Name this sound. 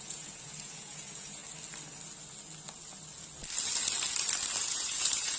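frying pan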